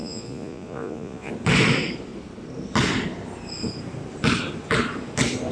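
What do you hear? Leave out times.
A basketball bouncing on a hard court floor.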